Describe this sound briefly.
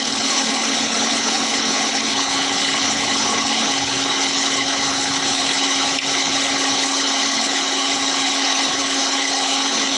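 Wood lathe motor running with a steady whine while a hand chisel cuts the spinning wooden spindle, adding a hiss of shaving.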